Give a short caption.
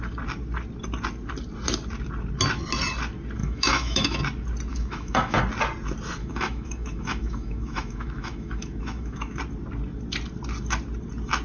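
Close-up chewing and crunching of food, many small crisp clicks, with occasional sharper clinks of metal chopsticks and a spoon against bowls and containers.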